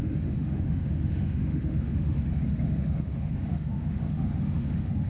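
Boat engine running as a steady low rumble.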